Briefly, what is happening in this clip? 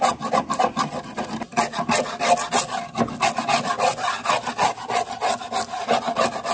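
Flat steel scraper blade scraping rust and flaking paint off a rusted metal casing in rapid, dense strokes.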